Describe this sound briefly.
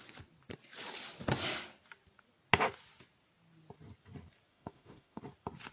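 Pencil scratching on paper in short, irregular strokes as marks and numbers are written.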